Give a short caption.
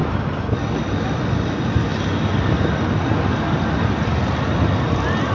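Steady city street and traffic noise.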